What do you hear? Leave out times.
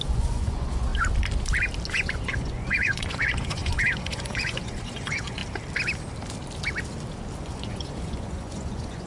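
Pekin and Khaki Campbell ducklings peeping: short, high calls in scattered bunches, faint overall.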